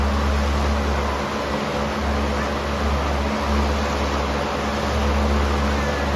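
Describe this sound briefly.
Large electric fan running steadily with a low hum, blowing air for a macaw's green-screen flight shot.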